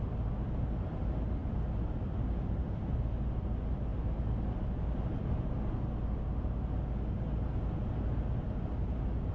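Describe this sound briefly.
Steady low rumble of a lorry cruising at motorway speed: engine, tyre and wind noise mixed, with no changes.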